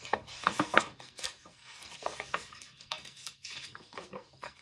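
Pages of a hardcover picture book being turned by hand: irregular soft paper rustles and flaps, loudest about a second in.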